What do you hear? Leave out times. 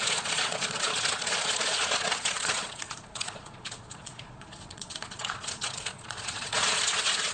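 Parchment paper crinkling and rustling as it is folded and pressed tightly around a sandwich.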